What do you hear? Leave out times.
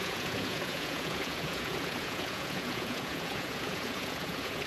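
A few quiet footsteps.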